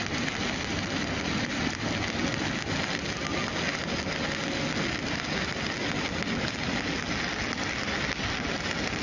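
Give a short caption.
Stick-welding arc from a 7018 electrode burning steadily, a continuous crackling sizzle as a vertical-up weld bead is run on steel plate.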